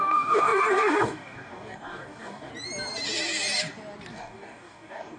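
A horse whinnying twice. The first whinny is long and loud with a quavering pitch, and a shorter, higher-pitched whinny follows about two and a half seconds in.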